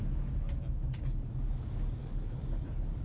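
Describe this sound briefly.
Steady low rumble of a charter fishing boat's engines idling.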